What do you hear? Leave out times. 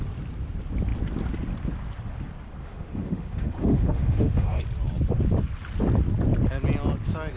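Strong wind buffeting the microphone.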